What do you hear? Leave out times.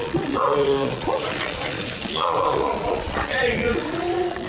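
Indistinct, high-pitched voices of people playing in a swimming pool, a young child's among them.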